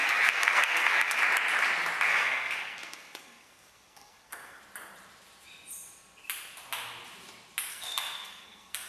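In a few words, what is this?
applause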